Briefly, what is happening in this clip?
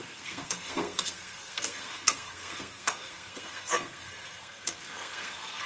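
Chicken and sliced onions sizzling in oil in a kadhai, stirred with a metal spatula that scrapes and clinks against the pan again and again.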